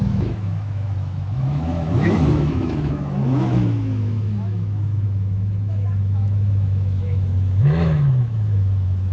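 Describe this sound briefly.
Audi R8's V10 engine being blipped.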